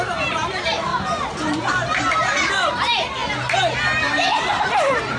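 A crowd of children chattering and shouting over one another, with a few louder high-pitched shouts near the end.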